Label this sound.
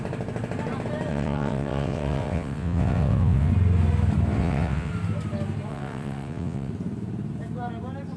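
motorcycle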